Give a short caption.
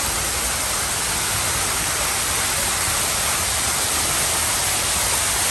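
Fountain water jets splashing into a basin.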